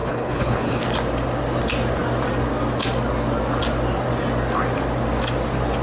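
Close-up chewing of a mouthful of beef and brown rice, with wet mouth sounds and a few short sharp clicks and smacks, the sharpest about two and three seconds in. A steady low hum runs underneath.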